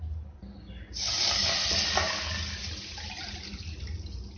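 Milk poured from a jug into a nonstick kadhai. The splashing rush of the pour starts suddenly about a second in, is loudest at first, then slowly tapers as the pan fills.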